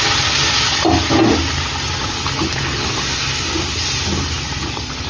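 Fried masala sizzling in a non-stick kadai just after hot water is poured in, stirred with a spatula; the sizzle slowly dies down as the water mixes in. Two sharp knocks of the spatula on the pan about a second in.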